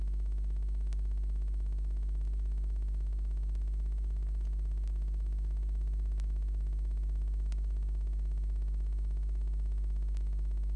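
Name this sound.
electrical hum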